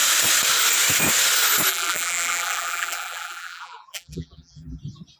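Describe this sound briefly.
100 mm angle grinder running with a steady high whine.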